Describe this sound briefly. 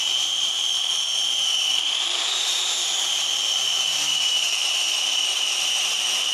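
Electric angle grinder with a sanding disc running under load against the edge of a porcelain tile, smoothing a 45-degree bevel cut. It is a steady high motor whine.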